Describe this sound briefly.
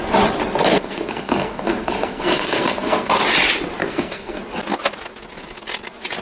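Cardboard shipping box being handled, its packing tape cut with scissors and the flaps opened.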